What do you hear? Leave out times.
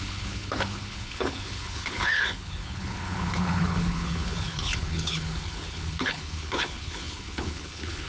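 Ground chicken and chopped smoked ham frying on a grill, stirred with a utensil that knocks and scrapes against the cooking surface now and then, over a steady low hum.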